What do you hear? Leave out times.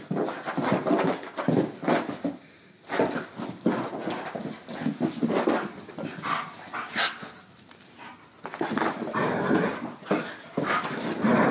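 A greyhound playing rough with a plush toy on carpet.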